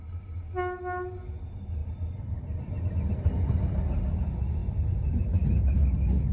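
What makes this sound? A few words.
train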